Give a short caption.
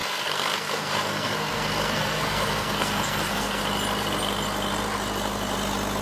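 Heavy diesel engines of earthmoving machinery running steadily with a low rumble.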